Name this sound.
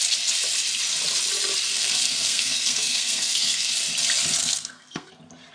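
kitchen faucet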